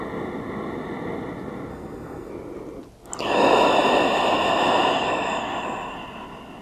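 A woman takes a deep cleansing breath: a long, quieter inhale of about three seconds, a brief pause, then a louder exhale of about three and a half seconds that fades away.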